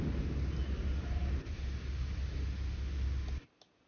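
Recorded windy-forest ambience playing back from an editing timeline: steady, deep wind noise that stops abruptly near the end when playback is halted.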